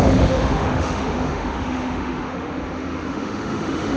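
Road traffic: a car passing close by, its tyre and engine noise loudest at the start and fading over the next few seconds, with more traffic going by beyond.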